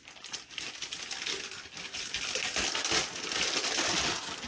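Plastic packaging crinkling and hard plastic kit parts clicking and clattering as a radio-control car's tub chassis is unpacked, busiest in the second half.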